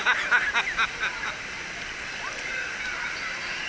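A woman laughing in quick, evenly spaced bursts for about the first second, then the steady wash of water in a crowded indoor waterpark pool.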